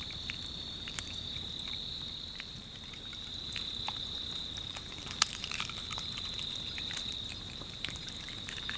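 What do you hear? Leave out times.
Steady high-pitched trill of night insects such as crickets, pulsing gently, with scattered sharp crackles and pops from the lava flow burning into dry ferns.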